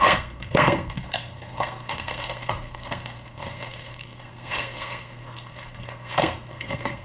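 Wrapping being torn and crumpled off a Panini Prizm basketball card box: crinkling and rustling with several sharp crackles, the loudest about a second in and again near the end.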